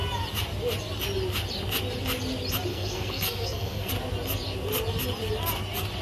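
Graphite pencil scratching across paper in short repeated hatching strokes, about three a second. Birds chirp faintly in the background over a low steady hum.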